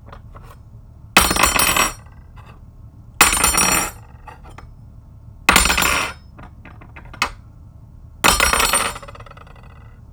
Sound effects > Objects / House appliances
FOODTware-Blue Snowball Microphone Spoon, Drop to Floor Nicholas Judy TDC
A spoon being dropped to the floor.